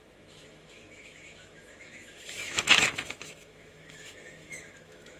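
A notebook page being turned: one loud rustle and flap of paper about two and a half seconds in, with faint paper-handling ticks around it.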